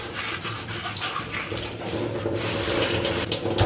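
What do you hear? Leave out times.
Kitchen tap running into a stainless-steel sink as small fish are rinsed under it by hand.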